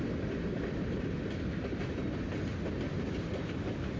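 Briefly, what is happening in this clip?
Norfolk Southern freight train cars rolling past at close range: steady, loud noise of steel wheels running on the rails as car after car goes by.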